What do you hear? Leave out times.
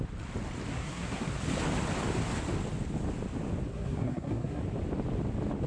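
Choppy sea waves washing and splashing, with heavy wind buffeting the microphone.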